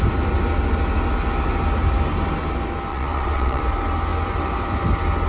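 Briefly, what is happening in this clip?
Class 166 diesel multiple unit's underfloor diesel engines running steadily.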